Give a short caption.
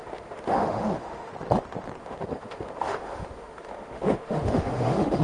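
Tent door being zipped and its fabric rustling and flapping in uneven bursts, with a few sharp clicks.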